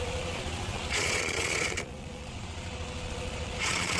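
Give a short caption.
Electric drill running under load, driving long screws into a wooden cabin post and drawing the post in tight. A low motor hum runs throughout, with several short, loud, harsh bursts.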